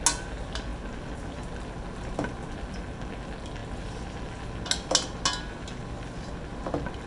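Cooking utensils knocking and scraping against a stainless steel pot and a wok while cooked angel hair pasta is lifted out and stirred into sauce: a few scattered clinks, with a small cluster about four and a half seconds in, over a low steady background.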